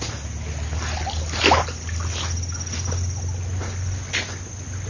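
Footsteps crunching on sand and dry leaf litter, a few irregular steps with the loudest near the end. A faint steady insect trill runs underneath.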